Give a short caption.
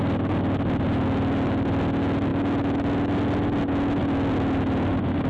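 Motorcycle engine running steadily at cruising speed, with wind rushing past. The engine hum holds one pitch with no revving or gear changes.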